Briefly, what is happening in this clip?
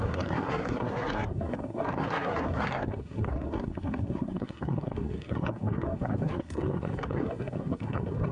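Strong gusty wind buffeting the microphone: a loud, continuous rushing rumble.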